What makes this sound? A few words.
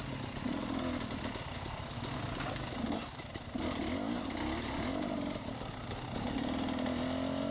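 motorcycle engine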